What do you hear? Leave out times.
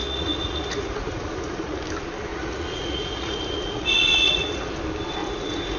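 Wet squishing of rice and curry gravy being mixed and squeezed by hand and eaten in big mouthfuls.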